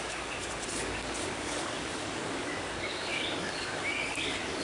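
Steady hiss of a river running over stones, with a bird chirping twice a little past halfway.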